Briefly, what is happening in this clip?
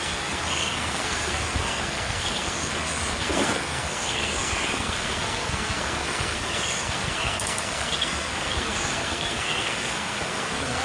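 Pine-forest ambience with many small birds chirping, short high calls repeating throughout, and a few light knocks from gear being handled.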